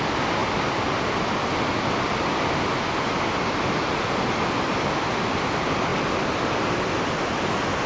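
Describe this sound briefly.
A tall waterfall's falling water, heard as a steady, even rush that does not change.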